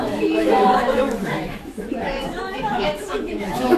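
Students chatting during a class break, many voices overlapping at once.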